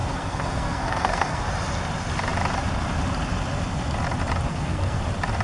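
Steady outdoor background noise: a low rumble with an even hiss above it and a few faint ticks.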